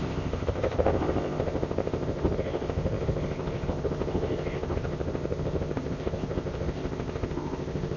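Automatic car wash spraying water over the car, heard from inside the cabin: a loud, steady rushing with a fast drumming flutter, like being in a helicopter.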